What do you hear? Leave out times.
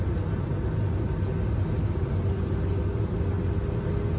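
Jet airliner in cruise heard from inside the cabin: a loud, steady low drone of the engines and rushing air, with a faint constant hum on top.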